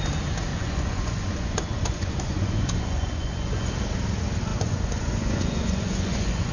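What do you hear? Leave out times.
Steady street traffic noise, a low rumble of passing vehicles, with a few light clicks of a steel spoon against steel dishes.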